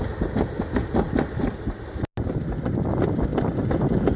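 Summer toboggan sled running fast down a stainless-steel track: a steady rumble and rattle of its wheels on the metal trough. The sound drops out for an instant about halfway, then carries on.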